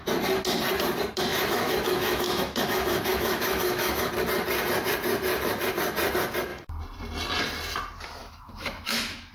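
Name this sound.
hacksaw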